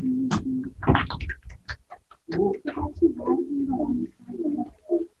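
Pitched vocal noises coming through a participant's open microphone on a video call, in two stretches with sharp clicks between them. These are unwanted noises interrupting the class.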